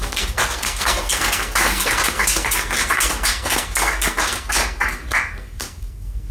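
Audience applauding: a dense patter of many hands clapping that thins out and stops about five and a half seconds in.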